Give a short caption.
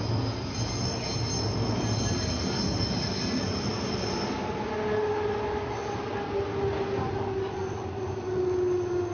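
Berlin S-Bahn class 485 electric train running, heard from inside the passenger car.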